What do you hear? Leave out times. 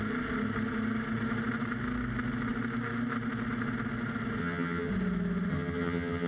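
QAV400 quadcopter's electric motors and propellers buzzing in flight, picked up by a camera on the craft.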